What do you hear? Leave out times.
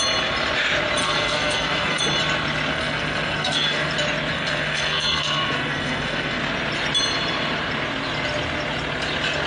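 Outdoor street noise: a vehicle engine runs steadily under a continuous background hiss.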